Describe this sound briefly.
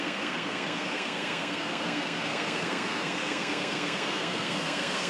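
A converted 500-series Shinkansen train pulling out of the station and running along the platform.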